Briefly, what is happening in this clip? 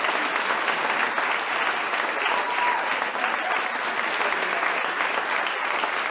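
Audience applauding: many hands clapping at a steady level throughout.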